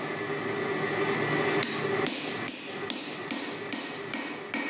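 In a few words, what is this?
hammer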